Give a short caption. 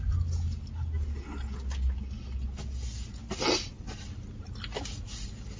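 Eating sounds: chewing and paper napkins rustling against a face and hands.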